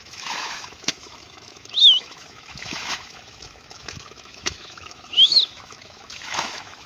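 Muddy water being scooped with a metal bowl and tossed out, a splash about every two to three seconds with a few sharp clicks between. A bird gives a short chirp twice, the loudest sounds.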